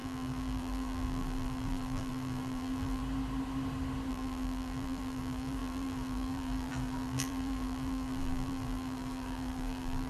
Poznan, living room - radiator language when set to 4
radiator makes a whole array of sounds - a high pitched whine, modulated swoosh, squirts and cracks + you get to hear evening rumble form other apartments.